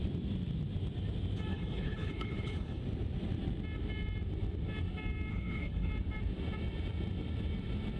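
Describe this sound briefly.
Motorcycle engines rumbling steadily, with horns tooted in short blasts in several clusters.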